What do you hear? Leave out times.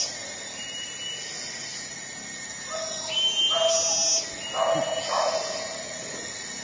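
Animal calls.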